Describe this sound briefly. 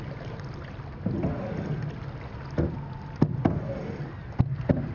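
Choppy water slapping against the hull of a small boat, with a steady wind rumble on the microphone and about eight irregular sharp knocks.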